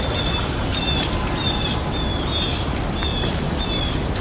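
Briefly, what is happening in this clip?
Small birds chirping.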